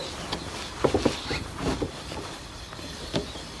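Fitted cotton sheet rustling and brushing as it is pulled and worked over a dog bed, with a few soft knocks and a brief faint voice-like sound about a second in.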